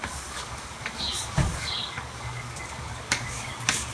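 Chalk writing letters on a chalkboard: faint scratchy strokes with a few sharp taps and one duller knock about one and a half seconds in.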